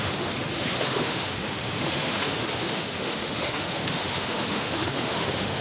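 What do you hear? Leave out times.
Steady rush of water from a wide concrete-lined canal running high, with a few faint knocks.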